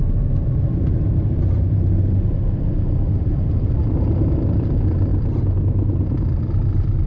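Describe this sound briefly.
Steady low drone of a Cessna 210's engine and propeller heard inside the cabin while the aircraft rolls along the runway.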